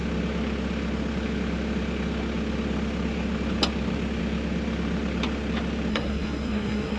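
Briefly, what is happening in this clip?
Engine of a tracked snow blower idling steadily, with a few sharp metallic clicks from hands and tools working on the machine.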